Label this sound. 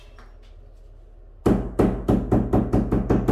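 hammer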